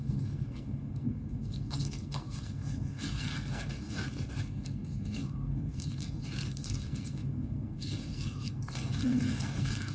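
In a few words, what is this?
paper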